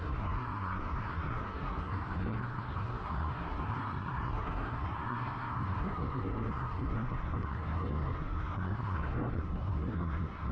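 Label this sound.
wind noise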